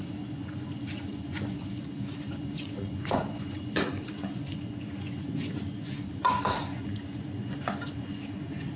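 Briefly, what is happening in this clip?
A wooden spatula stirring and tossing cooked pancit canton noodles in a pot.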